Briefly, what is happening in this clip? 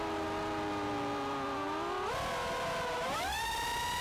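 Racing quadcopter's RCX 2205 2633kv brushless motors spinning DAL 5045 props on a 4S battery, heard from the onboard camera: a whine whose pitch follows the throttle.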